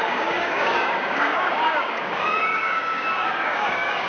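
A crowd of spectators shouting and calling out, many voices overlapping at a steady level.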